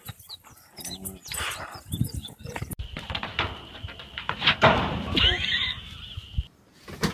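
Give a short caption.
Cattle and goats moving about in a pasture.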